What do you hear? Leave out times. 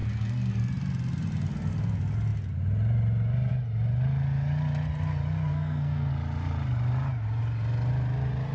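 Off-road buggy engine revving, its pitch rising and falling again and again as it works over the terrain.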